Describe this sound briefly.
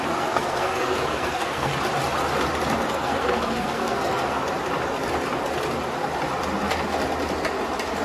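H0-scale model steam locomotive and passenger coaches running along the track: a steady motor hum and wheel rumble with a few light clicks.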